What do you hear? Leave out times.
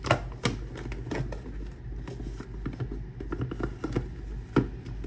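Scattered clicks, taps and knocks of kitchen containers being handled on a stone countertop: a glass food container with a snap-lock lid and a plastic bento box, with their lids and parts set down and fitted. A steady low hum runs underneath.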